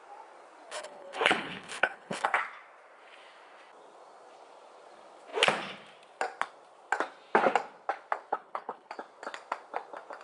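Golf ball struck with a 7-iron off a coir doormat: one sharp crack, then the ball drops onto patio paving slabs and bounces, the clicks coming quicker and quicker and fading. About one and a half seconds in, a sharp knock and two short taps come before the shot.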